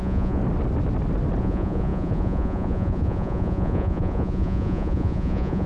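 Heavy wind buffeting on the microphone over a NITRA 22 V8 race boat running at speed, a steady low rumble.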